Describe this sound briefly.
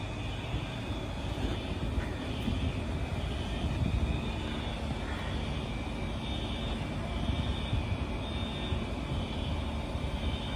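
Steady low rumbling outdoor noise at a street where vehicles are burning after an explosion, with a faint high tone sounding on and off throughout.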